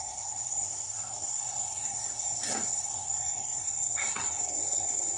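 Steady background hum with two short knocks, about two and a half and four and a half seconds in, of a knife against a plate as sliced red onion is moved from the cutting board onto the plate.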